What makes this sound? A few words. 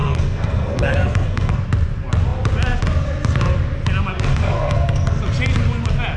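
basketball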